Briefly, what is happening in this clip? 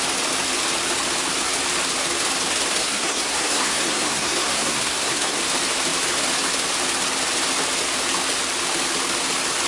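Four-wheel paddle wheel aerator running: its paddles churn and splash the water in a steady, continuous rush, with a steady hum from its central drive unit underneath.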